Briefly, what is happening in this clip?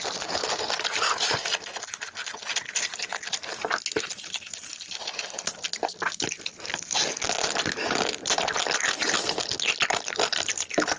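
Close-miked wet chewing and lip smacking of a laver-wrapped bite of fried rice and spicy marinated raw crab: a dense run of crackly, sticky clicks with brief pauses.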